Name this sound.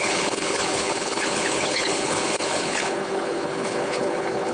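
hand tool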